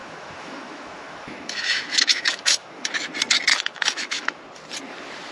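Ferro rod struck in a quick run of sharp scraping strokes, about a dozen in clusters, throwing sparks onto a small camp-stove burner to light it. One last single tick follows.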